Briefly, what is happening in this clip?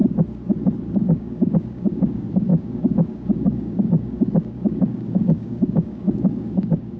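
Fetal heartbeat picked up by an ultrasound Doppler.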